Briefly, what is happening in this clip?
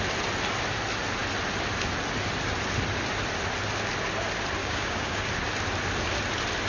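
Heavy rain falling steadily, an even, unbroken hiss of drops on wet ground.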